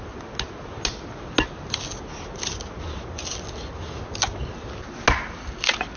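Small hatchet chopping kindling on a wooden stump block. Three sharp chops come about half a second apart, then softer scraping sounds, then two or three more chops near the end.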